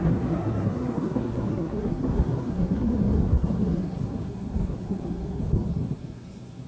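Thunder rumbling over steady rain, slowly fading and dropping away near the end, with a couple of brief thumps.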